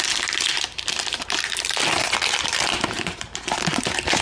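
Foil Pokémon booster pack wrapper crinkling as it is torn open and the cards are pulled out, a dense, irregular crackle.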